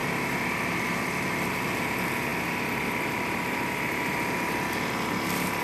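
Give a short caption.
Garden hose spraying a stream of water onto shrubs, under a steady motor-like drone with a constant whine that holds unchanged throughout.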